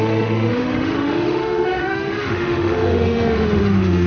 Donington Park Circuit, Derby, United Kingdom - British Motorcycle Grand Prix 2004 ... free practice ...
British Motorcycle Grand Prix 2004 ... free practice ... part one ... one point stereo mic to minidisk ...
24 July 2004